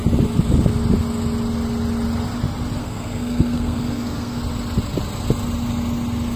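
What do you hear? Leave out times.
Mobile crane's engine running at a steady hum while lifting a load, with gusts of wind buffeting the microphone now and then.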